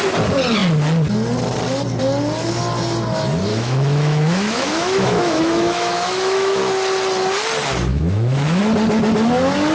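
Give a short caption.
Drag car's engine revving hard over a noise haze, its pitch climbing and dropping back sharply several times, with tire squeal: a burnout before a pass.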